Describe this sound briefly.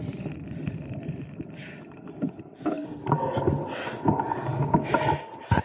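Mountain bike being ridden on a dirt trail.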